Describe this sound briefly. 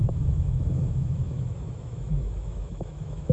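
Muffled low rumble of pond water heard through a submerged microphone, swelling and easing, with a few faint clicks.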